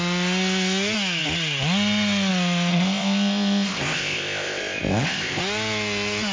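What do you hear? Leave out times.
Stihl MS 500i two-stroke chainsaw cutting branches, run at high revs. Its pitch drops under load and picks up again.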